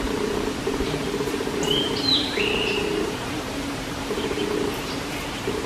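Carpenter bee buzzing in short, repeated bursts as it struggles in a five-lined skink's jaws. A bird calls a few slurred whistled notes about one and a half to two and a half seconds in.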